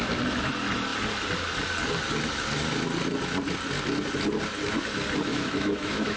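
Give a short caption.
Mercury 50 two-stroke outboard motor running on a test run, its lower unit in a water-filled tub.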